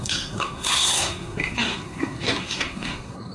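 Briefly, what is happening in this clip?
Crisp, flaky baked puff pastry cheese twist crunching.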